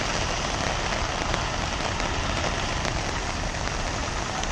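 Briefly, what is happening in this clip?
Steady rushing noise of heavy rain and pouring water, unbroken and even throughout.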